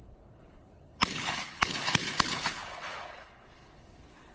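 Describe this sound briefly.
12-gauge shotgun shots fired at doves on the wing.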